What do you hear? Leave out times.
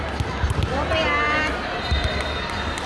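A volleyball rally in a large indoor hall: the ball is hit back and forth in sharp slaps off players' hands and forearms, several in quick succession.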